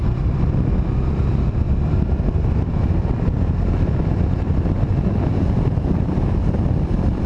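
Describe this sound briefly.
Motorcycle riding at a steady speed: the engine's drone mixed with wind rushing over the microphone, even and unbroken throughout.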